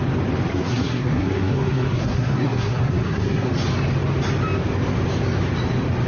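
Passenger train coach running through a rail tunnel, heard from inside the coach: a steady, loud low rumble of wheels on rails.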